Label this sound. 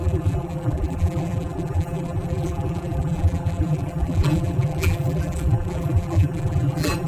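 kitchen utensils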